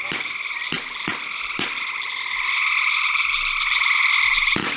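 A steady chorus of frogs trilling, with a few sharp pops from a fireworks cake in the first two seconds. Near the end, the cake fires its next shot with a loud thump and a whistle begins, falling in pitch.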